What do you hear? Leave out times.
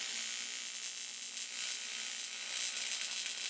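AC TIG welding arc on 1/8 in aluminium from an AHP AlphaTIG 200X, buzzing and hissing steadily.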